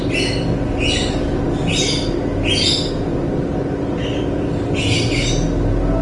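Bird chirping in short, irregular calls, several a second with a brief pause midway, over a steady low hum.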